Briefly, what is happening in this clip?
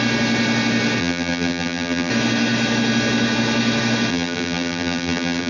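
Steady drone of running electric pump motors.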